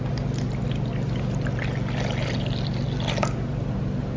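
Warm milk poured from a glass measuring cup into a mixing bowl: a faint splashing trickle lasting about three seconds, after a short tap at the start, over a low steady hum.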